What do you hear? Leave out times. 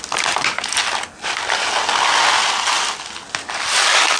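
A person chewing crunchy dried food, a steady run of crisp crunches with the mouth close to the microphone.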